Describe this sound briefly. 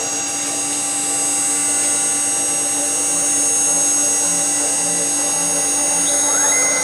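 CNC router spindle running with a steady high whine, joined by the hum of the axis stepper motors, whose tones shift as the machine moves.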